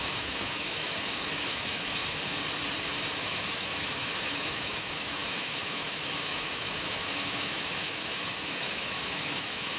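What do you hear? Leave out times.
Steady, even hiss that does not change, with no distinct knocks or scrapes standing out.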